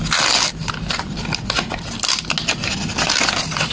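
Small handmade paper envelope being opened by hand, its paper rustling and crinkling as the paper stickers inside are drawn out. There is a louder rasp of paper about half a second in, then a run of small crinkles and taps.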